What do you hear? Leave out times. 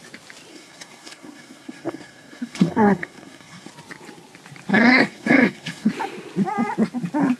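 Labradoodle puppies whining and growling.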